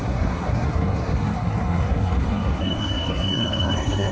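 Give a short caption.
Downtown street traffic rumbling steadily.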